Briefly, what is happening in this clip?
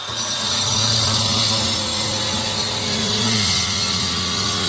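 Handheld tile disc cutter with a diamond blade running and cutting out the grout line between wall tiles.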